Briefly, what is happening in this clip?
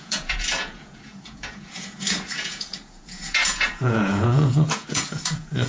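Scattered metallic clinks, taps and knocks of tools and a chrome handlebar being worked into a bicycle's stem.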